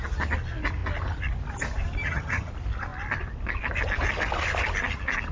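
Mallard ducks quacking, many short calls in quick succession that grow thicker in the last couple of seconds, over a steady low rumble.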